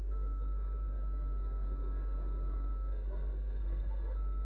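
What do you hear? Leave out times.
Car engine heard from inside the cabin, idling as a steady low drone while the car waits.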